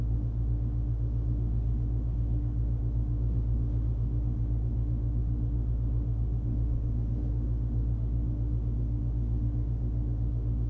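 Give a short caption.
A steady, unchanging low mechanical hum with a few fixed tones, from a running motor or machine.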